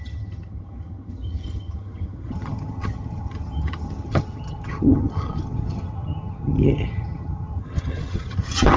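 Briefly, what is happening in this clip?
Hand dolly pot crushing gold-bearing ore.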